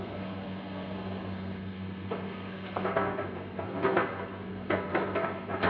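Metal ladle clanking and scraping against a wok as it is stirred on a gas range, a run of quick strokes starting about three seconds in, over a steady burner and kitchen hum.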